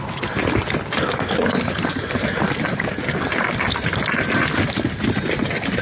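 Goats' hooves tapping and scuffing on stony ground, a scattered run of light clicks.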